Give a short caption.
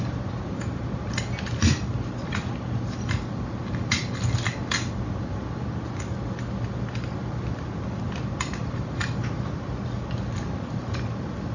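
Scattered small clicks and taps of hands handling a drone frame and its circuit board.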